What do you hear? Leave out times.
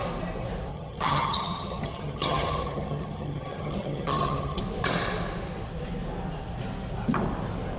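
Pickleball paddles striking a plastic ball in a rally: sharp pops at irregular intervals, a dozen or more, echoing in a gymnasium, with voices in the background.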